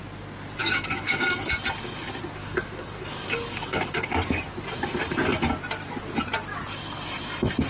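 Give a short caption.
Scattered clicks, taps and light metallic rattles of small parts being handled: the green blower resistor being fitted into the black-lacquered sheet-metal blower housing.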